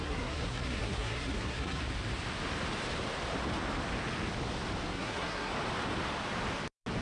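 Wind buffeting the microphone over the wash of ocean surf against a rock ledge. The sound drops out completely for a split second near the end.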